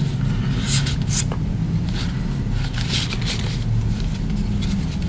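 Tarot cards being slid apart and fanned through by hand: faint, brief papery swishes about once a second, over a low steady hum.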